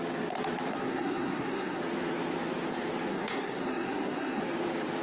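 A steady low hum of room noise, with a quick cluster of clicks about half a second in and a single sharp click about three and a half seconds in.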